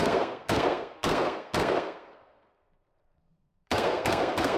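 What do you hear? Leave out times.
Heckler & Koch G36 semi-automatic 5.56 mm rifle firing single shots, each with a decaying echo.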